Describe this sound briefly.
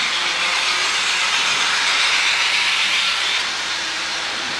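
HO scale model trains running on the layout: a steady rushing hiss of small wheels and motors on the track that swells as trains pass close by, with a faint wavering whine.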